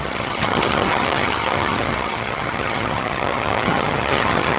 磯崎村, Fengbin Township - Small pier
Small pier, Waves, Birdsong sound, Tourists, Very hot weather
Zoom H2n MS+XY
Fengbin Township, 花東海岸公路, August 2014